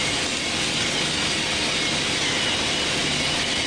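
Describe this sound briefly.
Several battery-powered Plarail toy trains running on plastic track, giving a steady mechanical whir of small motors, gears and wheels.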